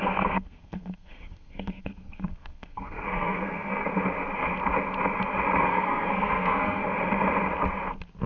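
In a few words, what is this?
static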